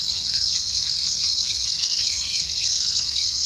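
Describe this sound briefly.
Night chorus of crickets trilling steadily in a high, pulsing drone, with short chirps scattered through it.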